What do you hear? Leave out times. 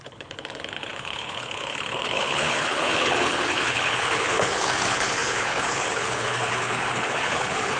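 An HO scale model steam locomotive is set on the track with a few light plastic clicks and taps.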